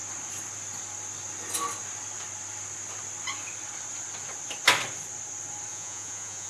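Light metallic clinks as a part is hung on the wire rack of a domestic oven used for powder coating, then the oven door shuts with a sharp clunk about four and a half seconds in. A steady low hum and a high whine sit underneath.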